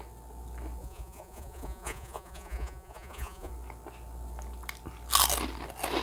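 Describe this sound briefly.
Close-up mouth sounds of a person chewing curry and flatbread, with small wet clicks throughout.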